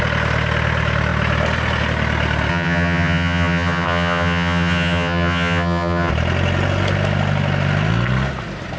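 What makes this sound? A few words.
4x4 engine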